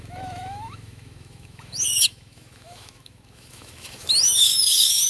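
Baby long-tailed macaque crying with shrill screams: a short, sharply rising scream about one and a half seconds in, then a longer, wavering, louder one near the end that cuts off suddenly. A faint rising call comes first.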